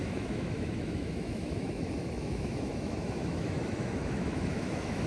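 Wind buffeting the microphone over breaking ocean surf: a steady, heavy rush, strongest in the low end.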